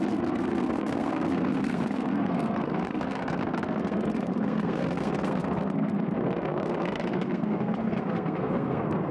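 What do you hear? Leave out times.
Antares rocket's first stage, two AJ26 kerosene engines, heard from far off as a steady, loud rumble with a crackle running through it.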